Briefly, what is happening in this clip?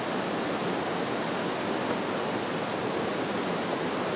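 Waterfall: a steady, unbroken rush of water cascading over rock ledges.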